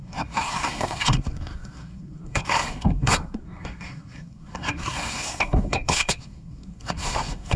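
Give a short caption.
Kitchen utensils knocking and scraping against dishes and pans: a scatter of sharp clinks and knocks with a few short scraping passes.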